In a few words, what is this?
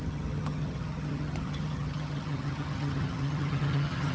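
engine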